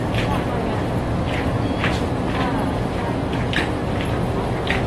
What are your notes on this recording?
Holiday and Visitor, Footsteps, Zoom H2n MS+ XY